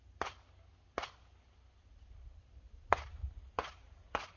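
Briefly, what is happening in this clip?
Gunshots: a string of sharp, unevenly spaced cracks of varying loudness.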